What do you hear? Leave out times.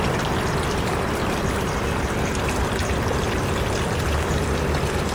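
Portable statue water feature running: water trickling and splashing steadily from its chute down into the bowl and basin.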